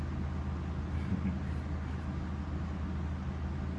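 Steady low hum and hiss of room tone, with no distinct event standing out.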